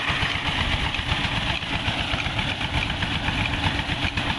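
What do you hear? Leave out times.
Single-cylinder diesel engine running steadily with a rapid, even beat, belt-driving a tubewell pump.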